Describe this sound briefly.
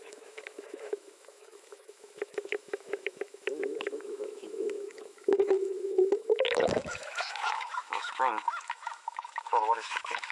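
Sound picked up by a camera held under the water of a clear creek spring: a muffled, steady drone with scattered small clicks and knocks.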